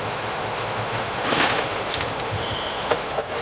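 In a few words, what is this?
blue jay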